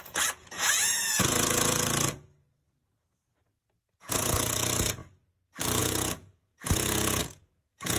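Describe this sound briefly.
Power drill driving a soap-lubricated lag screw into a log leg.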